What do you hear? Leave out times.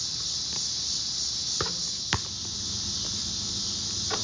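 Steady high-pitched chorus of crickets or similar insects, with a handful of irregular sharp knocks over it.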